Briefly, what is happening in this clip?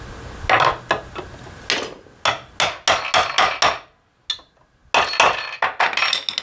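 Hammer striking a brass drift to knock the old rear main seal out of a Cummins 6BT's rear seal housing.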